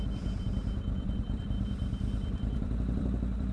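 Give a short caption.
ATV engine running steadily, a constant low drone throughout.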